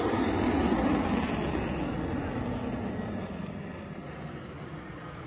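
Jet aircraft flying past and away, its engine noise falling in pitch and fading steadily as it recedes.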